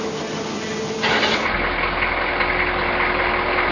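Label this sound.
engine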